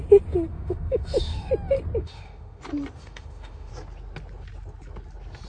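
Kitten meowing over and over: a quick string of short meows and a longer falling one, with a car's low running rumble underneath. The rumble drops away partway through, and one more falling meow comes near the end.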